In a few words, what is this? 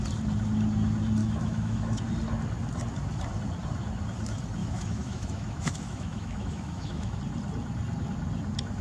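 engine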